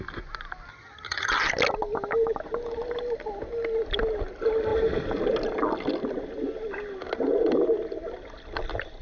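Seawater splashing as an action camera plunges underwater, then the muffled sound heard from beneath the surface: a steady hum for several seconds and a swell of bubbling gurgles about seven and a half seconds in.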